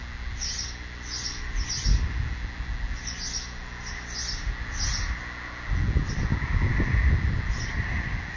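Small bird chirping in quick series of short, high notes, several a second, with pauses between the series. Underneath is a steady hiss, and from about five and a half seconds in there is a louder low rumbling noise for some three seconds.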